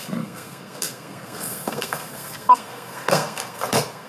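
Aluminium laptops being set down on a hard tabletop: scattered light knocks and thuds, two heavier knocks near the end, and a single very short, bright ping past the middle that is the loudest sound.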